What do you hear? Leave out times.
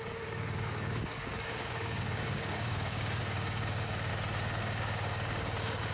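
Small engine of a brush cutter with a reaper attachment running steadily while cutting tall standing grain.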